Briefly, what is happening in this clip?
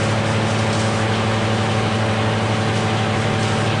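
Naturally aspirated Cummins diesel power unit of a Meadows No. 1 sawmill running steadily.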